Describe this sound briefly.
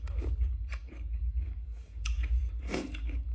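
Close-up chewing and crunching of food in the mouth, with many small clicks of a spoon and chopsticks against the plate, over a steady low hum.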